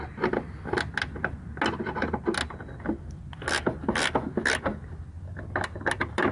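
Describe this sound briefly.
Ratcheting wrench clicking in short, uneven runs of sharp ticks as it turns the bolts of a sliding-door roller bracket.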